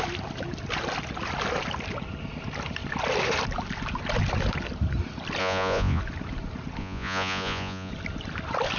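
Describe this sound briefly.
Shallow muddy water splashing and sloshing in irregular bursts as a person wades through it and gropes with both hands in the mud beneath.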